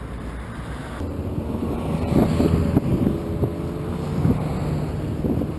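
Freeway traffic passing, with wind buffeting the microphone of a bicycle-mounted action camera; the rumble swells about one and a half seconds in and is loudest around two and a half seconds in.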